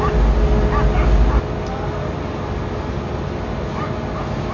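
A dog giving a string of short yips over a steady machine hum. A loud low rumble stops abruptly about one and a half seconds in.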